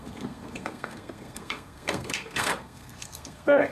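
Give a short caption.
Hand tools clicking and knocking on metal brake line fittings at a brake master cylinder.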